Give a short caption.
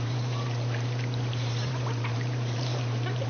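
Steady low hum of an above-ground pool's filter pump, with water trickling and lapping in the pool as a dog swims.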